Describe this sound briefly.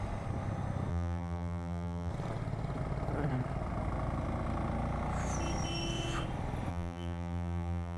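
Bajaj Avenger Cruise 220's single-cylinder engine running steadily as the motorcycle rides along at moderate speed.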